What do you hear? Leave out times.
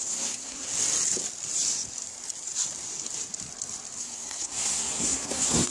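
Plastic garbage bags rustling and crinkling, handled in irregular bursts as someone rummages through them.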